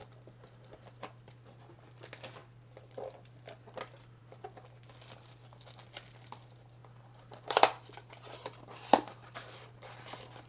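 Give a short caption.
Trading-card packs from a Panini Mosaic blaster box being torn open.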